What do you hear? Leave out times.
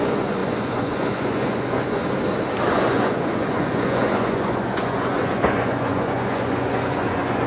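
Handheld gas blowtorch flame rushing steadily as it chars soy-marinated slices of beef bone marrow in a metal tray, with a few light clicks.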